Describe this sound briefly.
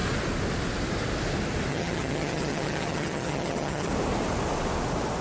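Sea surf breaking and churning over rocks.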